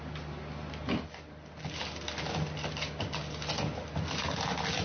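Cardboard packaging and a wooden shipping crate being handled: a knock about a second in, then a busy run of scraping, rustling and small clicks as a boxed TV wall bracket is pulled out from inside the crate. A low steady hum sits underneath.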